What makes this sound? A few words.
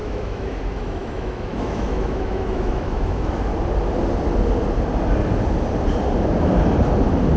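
train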